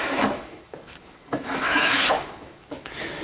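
Steel taping knife scraping wet joint compound across drywall tape in two long strokes, then a fainter short one near the end. The blade is being pressed down on the tape's outer edge to feather the compound flat so no ridge is left.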